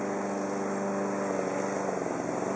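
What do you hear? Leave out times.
Honeybee swarm buzzing, a steady hum.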